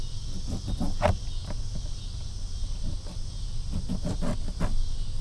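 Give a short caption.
Fillet knife cutting the rib bones out of a catfish.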